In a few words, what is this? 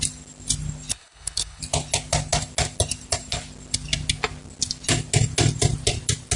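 aquarium substrate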